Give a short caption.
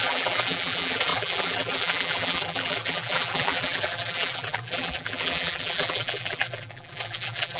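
Plastic bags crinkling as hands rummage through a bag of small zip baggies of diamond-painting drills.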